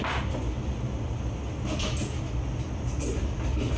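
A few short, light knocks and clicks over a steady low rumble.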